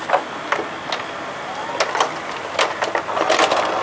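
Samsung VR5656 VCR's loading mechanism ejecting a cassette: the loading motor unthreads the tape and the cam gear and arms lift the cassette out, giving a run of irregular mechanical clicks and clacks over a faint motor whirr, loudest near the end.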